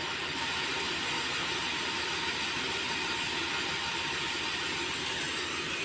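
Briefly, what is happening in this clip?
Sawmill machinery running steadily and loudly: a large band saw headrig and its roller conveyor line, with merbau hardwood boards being sawn and carried along the rollers.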